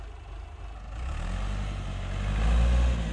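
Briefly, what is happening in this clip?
Massey Ferguson 50E backhoe's Perkins diesel engine running steadily.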